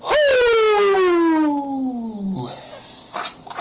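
A man's loud, drawn-out vocal wail that jumps up and then slides steadily down in pitch for about two and a half seconds, followed by a few short clicks near the end.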